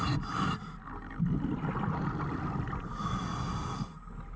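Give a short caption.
Scuba diver breathing through a regulator underwater.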